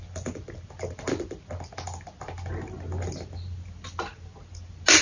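Drinking from a plastic water bottle: faint swallowing and the thin plastic crackling in many small irregular clicks, with one louder sharp click about four and a half seconds in.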